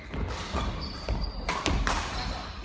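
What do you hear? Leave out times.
Badminton doubles rally on a wooden court: several sharp racket hits on the shuttlecock.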